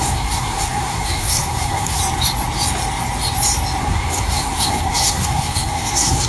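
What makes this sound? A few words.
crochet hook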